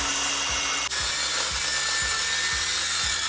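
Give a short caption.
Hilti cordless metal-cutting circular saw cutting through a wood-look metal ceiling panel.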